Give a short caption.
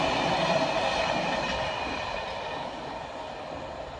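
A long freight train rolling past, its wagon wheels clattering over the rail joints with a steady whine above the rumble.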